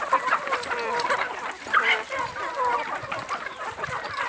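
A flock of free-range chickens clucking while feeding, many short calls overlapping.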